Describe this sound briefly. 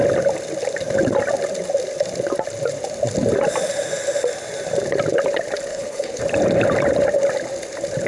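A scuba diver's regulator breathing underwater.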